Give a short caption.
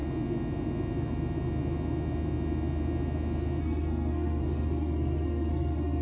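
Boeing 737-800 cabin noise from a seat beside the engine: the CFM56-7B turbofan running steadily in flight, a loud low rumble with several steady whining tones above it.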